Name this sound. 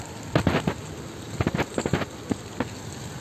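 cracks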